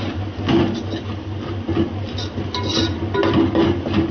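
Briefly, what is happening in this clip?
A metal spoon stirring and scraping against the inside of an aluminium pot, mixing freshly added chilli powder into onion masala frying in oil. There are repeated short clinks and scrapes.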